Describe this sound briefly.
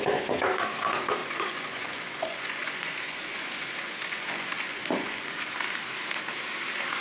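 Shrimp, chicken wings and onion sizzling steadily in an iron wok, with the metal wok ladle scraping and clanking against the pan as the food is stir-fried.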